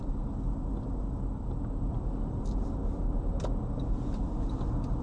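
Steady low road and engine rumble inside a car driving at highway speed, with a light click about three seconds in.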